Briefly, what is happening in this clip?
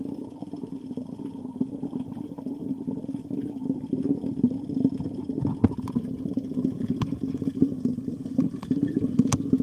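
Muffled low rumble with dense crackling and small clicks, as picked up by a camera lowered into a pond.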